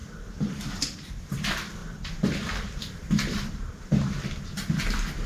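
Slow, even footsteps in an empty hallway, a little more than one step a second, several with a gritty scuff.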